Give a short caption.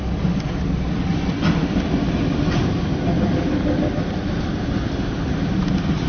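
Loaded CSX autorack freight train rolling past: a steady low rumble of wheels on rail, with a few scattered sharp clicks.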